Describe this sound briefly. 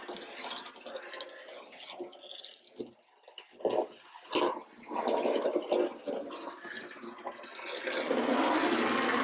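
Small model locomotive, a Bachmann HOn30 Rusty, running on N-gauge track: its electric motor and wheels make a steady whirring rattle.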